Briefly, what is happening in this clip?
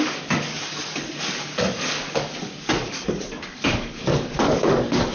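Irregular knocks and thumps of footsteps on concrete stairs, with a bicycle clanking as it is carried up them.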